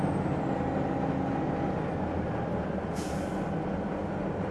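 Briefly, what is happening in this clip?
A 2001 Gillig Phantom transit bus's Detroit Diesel Series 50 engine running steadily under way, its pitch shifting as it drives, with a faint high whine that rises and falls a couple of times.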